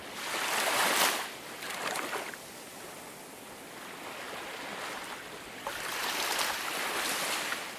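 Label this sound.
ocean waves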